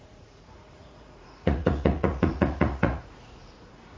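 A quick run of about eight sharp knocks, evenly spaced over about a second and a half, starting a little before the middle.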